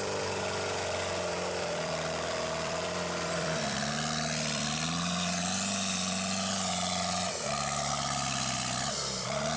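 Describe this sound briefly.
Modified off-road 4x4's engine revving hard, its pitch rising and falling again and again.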